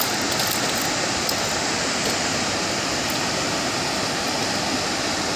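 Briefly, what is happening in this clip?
Water rushing steadily through a dam's open spillway gates and down the concrete chutes into the pool below.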